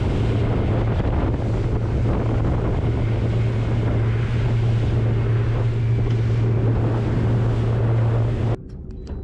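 Boat's outboard motor running at speed, a steady low hum under heavy wind on the microphone and water rushing along the hull. The sound drops off suddenly about eight and a half seconds in to something much quieter.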